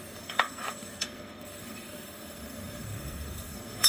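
A 200-amp TIG arc making fusion tacks on 304 stainless tubing, a steady hiss, with a few sharp clinks of the steel pieces being handled on the welding table: the loudest about three-quarters of half a second in and again near the end.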